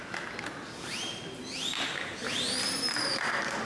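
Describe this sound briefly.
Audience in a large hall before the act: several high whistles that rise and level off, a short whoop, and scattered claps.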